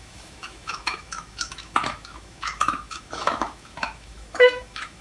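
Hound puppy chewing a piece of hard biscuit treat, with short irregular crunches. A brief pitched sound comes about four and a half seconds in.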